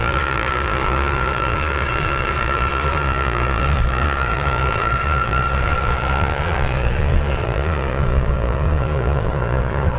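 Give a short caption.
Four CFM F108 turbofan engines of a Boeing RC-135W Rivet Joint at taxi power.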